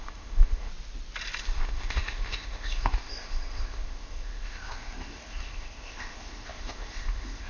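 Water splashing and sloshing around a small boat, over a steady low rumble, with a burst of splashing about a second in. A single sharp click comes about two and a half seconds in, and a few ticks near the end.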